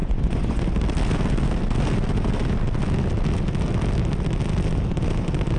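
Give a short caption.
Launch roar of NASA's Space Launch System rocket, its two solid rocket boosters and four RS-25 engines at full thrust.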